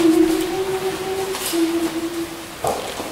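A faint hummed note, held for about three seconds with a small step down in pitch partway through, given to the choir as its starting pitch. A short breathy hiss follows near the end.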